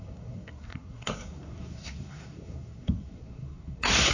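Chicago Electric half-inch electric impact wrench on a nut on the engine's timing side. After a quiet pause with a couple of light clicks, it starts up loudly about four seconds in.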